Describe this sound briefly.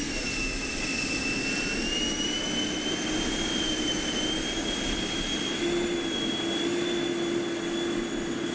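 Electric ducted fans of a large-scale RC Airbus A350 model running at taxi power on grass: a steady high whine over a lower hum.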